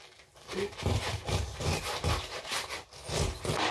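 A kitchen knife sawing through the tough rind of a whole pineapple near its crown: a quick run of short sawing strokes, about four a second, starting about a second in.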